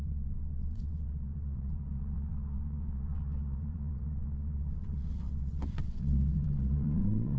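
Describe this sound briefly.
Corvette C8's mid-engine V8 under way.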